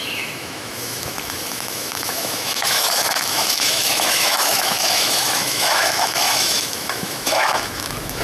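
Hard red winter wheat parching in a little oil in a metal camp pot, sizzling faintly with a few sharp pops. From about two and a half seconds in, a wooden spoon stirs and scrapes the grains around the pot. The wheat is nearly done and ready to come off the heat.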